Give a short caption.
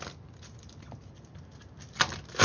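Plastic-foil wrapper of a trading-card pack being torn open and crinkled by hand, in several short bursts with quiet gaps between.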